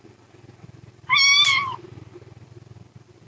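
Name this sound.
kitten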